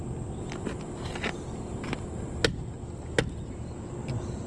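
Scattered sharp metallic knocks and clicks, two louder ones near the middle, from a rusted, corroded muzzleloader rifle being worked and knocked by hand to break its seized action open.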